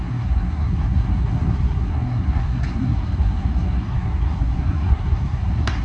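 A steady low rumble of background noise, with a faint click about two and a half seconds in and a sharper click at the end.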